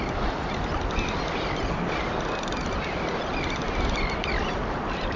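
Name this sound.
seabird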